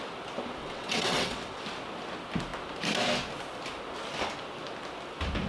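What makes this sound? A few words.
staple gun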